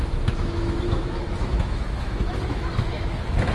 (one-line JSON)
{"title": "Sec., Da’an Rd., Da’an Dist., Taipei City - Sitting next to school", "date": "2015-07-17 09:05:00", "description": "Sitting next to school, Basketball court, Traffic Sound", "latitude": "25.03", "longitude": "121.55", "altitude": "20", "timezone": "Asia/Taipei"}